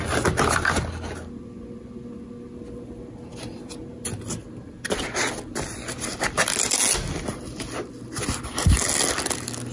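Cardboard box and packaging being handled while a camcorder is unpacked: rustling and scraping in irregular bursts, loudest about six and a half seconds in, with a soft thump about eight and a half seconds in.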